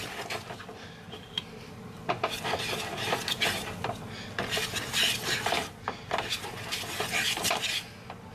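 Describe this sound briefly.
Wire whisk beating a thick batter in a bowl: a quick, irregular run of clinks and scrapes as the wires strike and drag along the bowl.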